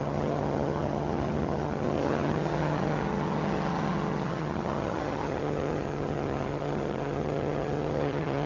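Airboat engine and propeller running loud and steady under way, the pitch swelling up and dropping back between about two and five seconds in, with sudden changes of pitch a few times.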